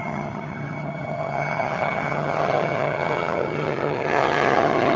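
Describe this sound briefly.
A steady engine-like drone that grows gradually louder throughout, like an aircraft approaching.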